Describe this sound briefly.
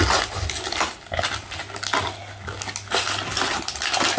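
Cardboard of a LEGO set box being torn and pulled apart by hand.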